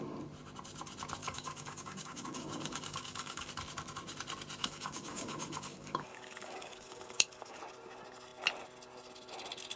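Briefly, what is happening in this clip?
Soft toothbrush scrubbing a plastic toy pony in a glass dish of soapy water, in two long stretches of fast brushing. Scattered clicks and knocks of handling fall between them.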